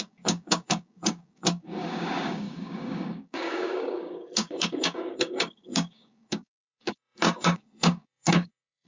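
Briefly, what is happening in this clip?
Magnetic balls clicking and snapping together as rows and blocks of them are joined into walls, in uneven runs of sharp clicks.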